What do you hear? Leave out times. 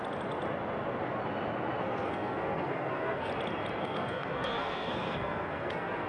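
Steady city ambience.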